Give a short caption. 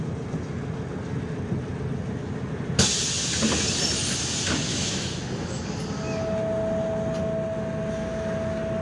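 Interior of a MAZ-105 articulated city bus on the move.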